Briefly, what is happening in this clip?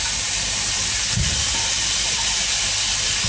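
Shrimp pieces sizzling gently in a hot nonstick frying pan greased with spray oil, the sizzle building slightly as more pieces go in. A few soft knocks are heard as the pieces are dropped into the pan.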